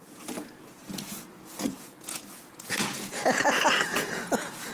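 A dog scrabbling and snuffling at something on paving stones: scattered small scrapes and knocks, then, about three seconds in, a louder flurry of scuffling with short wavering vocal sounds.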